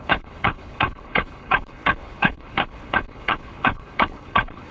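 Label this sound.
clock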